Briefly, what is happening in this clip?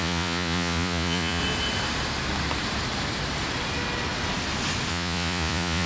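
Steady hiss of rain with city traffic underneath, the low hum of passing vehicles swelling and fading several times.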